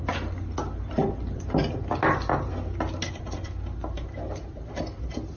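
Antenna cables rustling in the hands, with scattered small clicks and knocks as a threaded SMA antenna connector is fitted and screwed onto the router.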